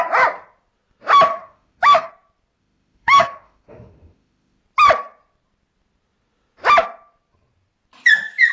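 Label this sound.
dog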